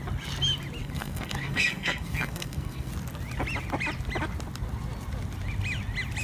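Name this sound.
duck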